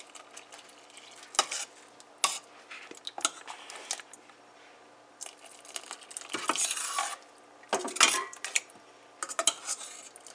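Water poured into a stainless steel pot of thick split-pea dal while a metal spoon stirs it, the spoon clinking sharply against the pot several times between stretches of splashing and sloshing. The water is thinning dal that has cooked down too thick.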